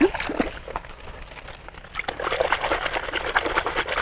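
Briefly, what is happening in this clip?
Shallow stream water splashing and trickling as plastic toys are moved about and rinsed in it, with a few light clicks of plastic on wet gravel and dripping plops.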